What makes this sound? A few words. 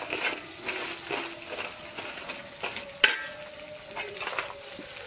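cooking pan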